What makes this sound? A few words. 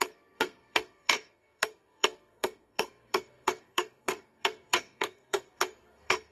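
hammer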